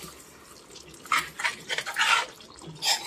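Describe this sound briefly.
Metal spoon stirring watery chicken curry in a kadai.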